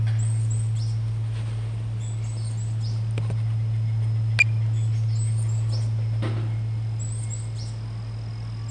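Small birds chirping in short high calls over a steady low hum, with one sharp click about four and a half seconds in.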